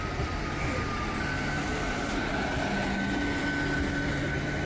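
Southern Railway electric multiple-unit (EMU) local train pulling away past the platform: a steady rumble of wheels on the track, with a steady high electric whine from the traction equipment coming in about a second in.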